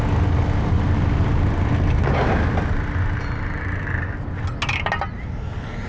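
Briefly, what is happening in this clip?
Scooter run on a mega ramp: a loud, steady low rumble of wheels and wind on the microphone.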